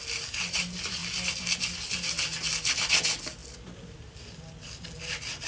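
Palms of two hands rubbing back and forth against each other, a faint quick brushing that stops about three and a half seconds in and picks up again briefly near the end.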